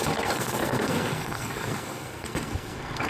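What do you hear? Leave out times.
Downhill mountain bike going over loose, rocky dirt.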